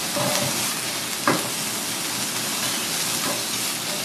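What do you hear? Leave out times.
Garlic, pork, onion and cuttlefish pieces sizzling in hot oil in a frying pan, stirred with wooden chopsticks that give a few light taps.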